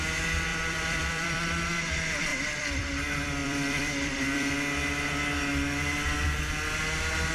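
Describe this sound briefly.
Rotax Junior Max 125cc two-stroke kart engine heard onboard at racing speed, its revs climbing along the straights and falling off several times as the kart slows for corners.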